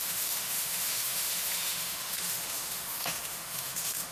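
Hot water poured in a thin stream from a jug into a pan of rice, a steady splashing trickle that eases off near the end. One short click about three seconds in.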